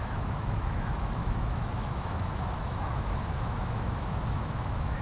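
Outdoor ambience: a steady low rumble, with insects chirring in a high, even buzz that stops about two seconds in and starts again about four seconds in.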